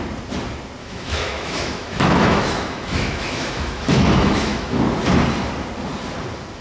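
Dancers' footfalls and stamps on a wooden studio floor, with two heavy thuds of landings about one and a half and three and a half seconds in and lighter steps between.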